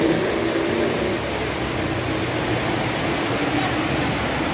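Heavy rain pouring down on a street, with a motorcycle engine passing and fading away over the first second or two.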